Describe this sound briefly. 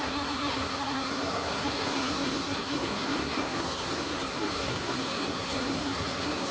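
Hydraulic excavator diesel engines running steadily while digging.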